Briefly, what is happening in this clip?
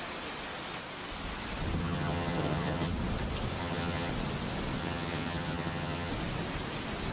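Steady rain with thunder.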